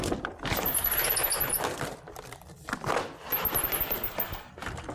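Pull-down wall maps being rolled up and pulled down: papery rustling with a run of rattles and clicks from the spring rollers, in two stretches of a second or two each.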